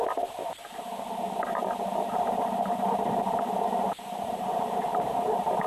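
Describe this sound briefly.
Steady rumble of small hard wheels, machine skates and a pallet jack, rolling a heavy CNC mill across a concrete floor, with scattered clicks and knocks.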